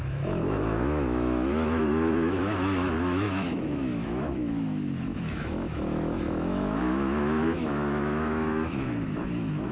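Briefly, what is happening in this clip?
Yamaha YZ250F dirt bike's single-cylinder four-stroke engine being ridden hard, revving up and dropping back again and again, its pitch climbing and falling with each burst of throttle and shift.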